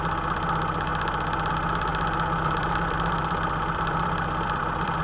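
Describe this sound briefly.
Honda Interceptor 700 V4 motorcycle engine winding down with wind noise as the bike slows.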